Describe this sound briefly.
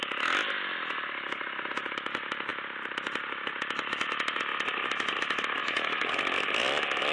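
Two Pioneer chainsaws, a 650 and a 620, running at full throttle and cutting through logs side by side.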